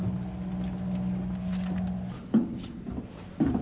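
A sportfishing boat's engine running with a steady hum, stopping about two seconds in, followed by a single sharp knock.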